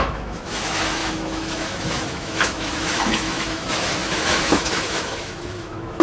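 An aluminium cooking pot knocked down onto a gas stove, then a plastic bag rustling as its contents are tipped into the pot, with a few small clicks. Near the end the aluminium lid goes on with a loud, sharp clatter.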